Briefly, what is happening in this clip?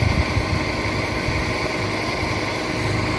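Concrete pump truck's diesel engine running steadily, a low rumble.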